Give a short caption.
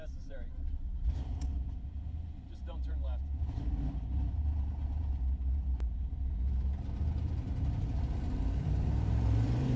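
Ford small-block V8 in a 1979 Fairmont heard from inside the cabin, accelerating hard.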